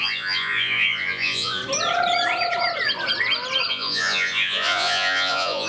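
White-rumped shama (murai batu) singing, a dense run of quick varied chirps and trills, with two long, low, held whistled notes about two and five seconds in.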